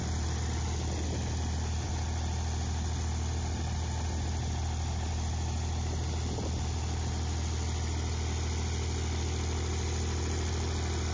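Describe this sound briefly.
Fendt GT 231 tool carrier's engine running steadily under load at an even pitch while it drives a potato spinner digger, with a steady hiss above it.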